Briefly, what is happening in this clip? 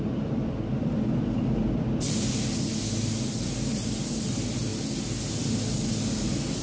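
Gravity-feed paint spray gun hissing as white paint is sprayed onto a car bumper.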